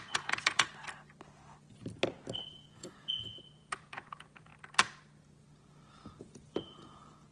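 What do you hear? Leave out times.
Plastic pieces of a SmartGames peg-board puzzle clicking and clattering as they are picked up, tried and pressed onto the plastic board, in irregular clusters of small knocks with short pauses between.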